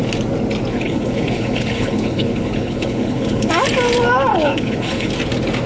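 Steady hum inside a car with the engine running, with small clicks of a fork and chewing. About three and a half seconds in, a short voice rises and falls in pitch, like humming or singing along.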